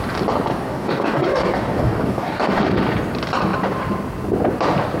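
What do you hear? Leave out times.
Distant fireworks going off in a rapid, overlapping string of bangs and crackles, each echoing after it.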